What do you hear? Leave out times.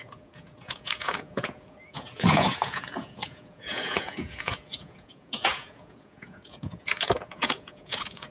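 Trading cards, plastic card holders and foil pack wrappers being handled: irregular clicks, snaps and crinkles.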